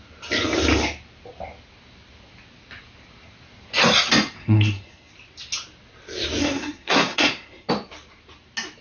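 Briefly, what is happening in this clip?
Metal spoons clinking and scraping against bowls and cups during a meal: scattered clinks throughout.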